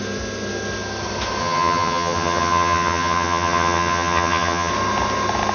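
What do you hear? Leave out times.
Nespresso Vertuo Plus capsule machine brewing a cup.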